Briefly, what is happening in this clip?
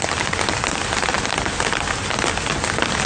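Steady rain pattering.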